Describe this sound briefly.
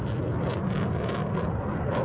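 Loud jet noise from an F-22 Raptor's twin F119 turbofans as the fighter manoeuvres overhead.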